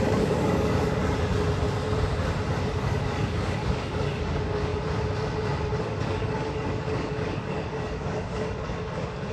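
Norfolk Southern intermodal freight train, its empty well cars rolling away upgrade, the rumble of wheels on rail fading steadily as the rear of the train recedes, with a steady hum held throughout.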